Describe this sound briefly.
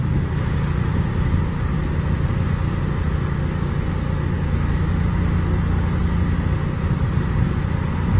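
Steady low rumble of a freight train's diesel locomotives approaching slowly, mixed with passing road traffic.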